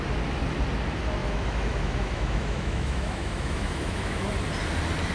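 City street traffic ambience: a steady wash of road traffic with a continuous low engine rumble.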